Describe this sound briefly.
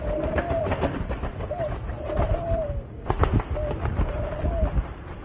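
Pigeons cooing.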